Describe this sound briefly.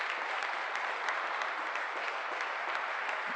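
Loud, steady applause from an audience clapping.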